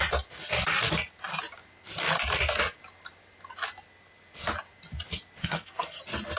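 Typing on a computer keyboard: short runs of keystrokes with pauses between them, including a longer pause around the middle.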